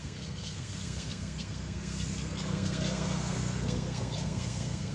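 A motor vehicle engine running nearby: a steady low hum that grows louder about halfway through. Faint high clicks or chirps sound above it.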